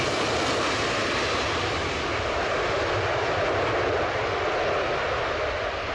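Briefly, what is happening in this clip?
Lockheed Martin F-35B Lightning in STOVL mode, its F135 jet engine and shaft-driven lift fan making a loud, steady roar as it hovers and descends to land vertically.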